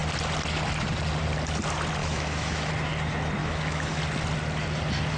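Steady low engine drone from the departing freighter and its pilot boat, over a constant hiss of water and breeze.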